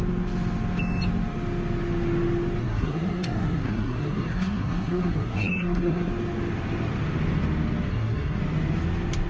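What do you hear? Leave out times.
JCB Fastrac tractor engine running steadily while driving and spraying, a continuous drone.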